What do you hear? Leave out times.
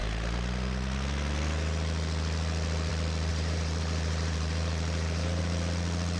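Turbocharged Zetor tractor diesel engine running under way.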